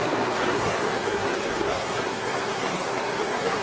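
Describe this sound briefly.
Steady rushing of wind and water from a boat under way on a river, with a faint steady hum underneath.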